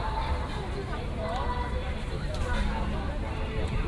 Shatian Rd., Shalu Dist. - Baishatun Matsu Pilgrimage Procession
Baishatun Matsu Pilgrimage Procession, A lot of people, Directing traffic, Whistle sound, Footsteps